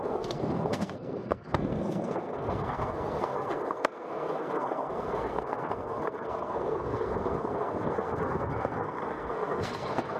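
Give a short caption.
Skateboard wheels rolling steadily on a smooth floor. Sharp clacks of the board break in several times as tricks are popped and landed.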